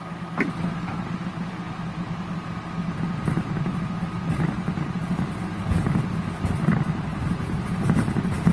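Miniature ride-on train rolling along its track: a steady low hum with a few short clicks and rattles, getting louder in the second half.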